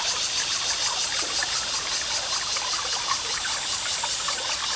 Zhonggua Rd., Puli Township - stream and Cicada sounds
The sound of the stream, Cicada sounds
Zoom H2n MS+XY +Spatial audio
Puli Township, Nantou County, Taiwan